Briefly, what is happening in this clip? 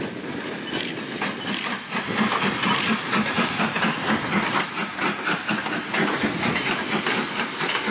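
A steam locomotive hauling a goods train of tank wagons passes, with steam hiss. The wagons' wheels clatter rhythmically over the rail joints.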